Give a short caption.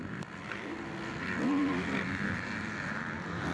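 Several motocross bike engines racing on the track, overlapping, their pitch rising and falling over and over as riders open and close the throttle.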